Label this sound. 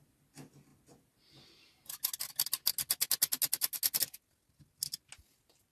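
screwdriver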